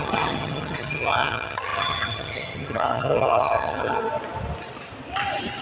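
Badminton rally: a few sharp racket strikes on the shuttlecock, short high squeaks of shoes on the court, and players' voices, all echoing in a large sports hall.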